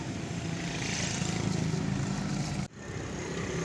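An engine running steadily, a low hum over a hiss of street noise. The sound drops out briefly just before three seconds in, then picks up again.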